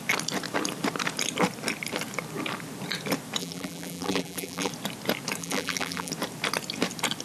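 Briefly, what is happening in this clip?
Close-up mouth sounds of chewing soft, sticky nama habutae rice cake topped with walnut pieces: a dense, steady run of short clicks and smacks.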